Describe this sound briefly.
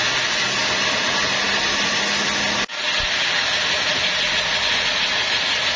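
An engine-driven band sawmill running steadily as its blade cuts along a squared teak beam.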